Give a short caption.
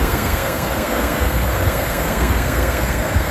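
Ocean surf breaking and washing over a rocky shore as a steady rush, with wind buffeting the microphone in low rumbling gusts.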